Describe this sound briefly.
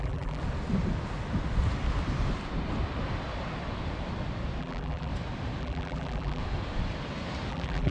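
Wind noise on the microphone over the steady wash of ocean surf breaking on the shore below.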